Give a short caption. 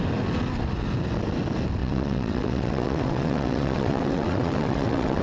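Motorcycle engine accelerating hard from a standing start.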